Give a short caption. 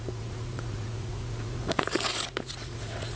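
Newspaper wrapping being unrolled and unfolded by hand: irregular short crinkles and rustles.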